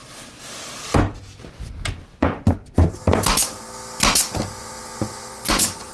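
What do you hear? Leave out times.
Pneumatic brad nailer firing brads into wood, about eight sharp shots at irregular intervals, each with a short puff of air.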